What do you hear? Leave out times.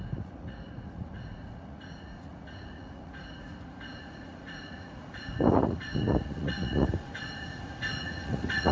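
Amtrak ACS-64 electric locomotive and its passenger cars running into the station along the platform.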